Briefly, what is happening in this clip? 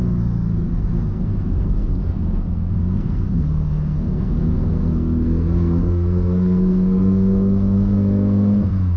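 Streetported 13B two-rotor rotary engine of a Mazda RX-7 FD3S with a single turbo and straight-pipe exhaust, driving at a steady cruise.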